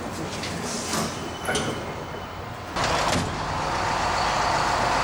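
A few light knocks at first. About three seconds in, the steady noise of a rescue ambulance's engine running starts abruptly, with a sharp clack at the rear doors just after.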